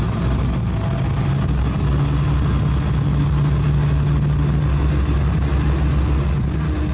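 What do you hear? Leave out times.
Heavy diesel engine of road-paving machinery running steadily close by.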